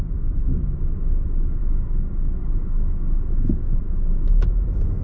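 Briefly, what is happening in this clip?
Inside the cabin of a 2024 Range Rover Evoque, its 2.0-litre four-cylinder petrol engine and road noise make a steady low rumble while driving.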